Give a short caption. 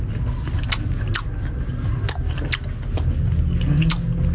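Close-miked chewing of crisp green mango with sweet, spicy shrimp paste (bagoong alamang): a run of sharp crunches and wet mouth clicks.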